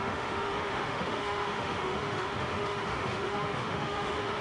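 Steady wind and road noise from riding a Nanrobot LS7+ electric scooter, with a steady whine held over it.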